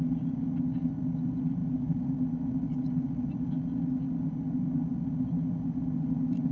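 Steady low drone of an Airbus A330-200's cabin in flight, the jet engines and the rush of air over the fuselage heard from a window seat by the wing. A few faint ticks sit on top of it.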